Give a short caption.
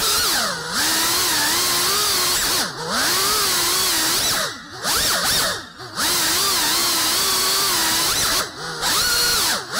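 Electric motors and propellers of an FPV quadcopter in flight, a loud whine whose pitch rises and falls with the throttle.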